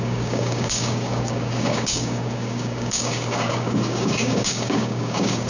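Bubble wrap being popped by hand: about six sharp, separate pops a second or so apart, with faint plastic crinkling between them.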